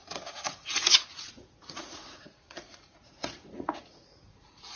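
Pages of a large hardcover book being flipped by hand: a string of paper swishes and rustles with a few sharp flicks, the loudest about a second in.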